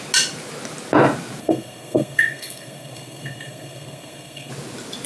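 Sake poured from a glass carafe holding ice into a small glass: a few short splashes and clinks in the first couple of seconds, then quiet pouring fades out.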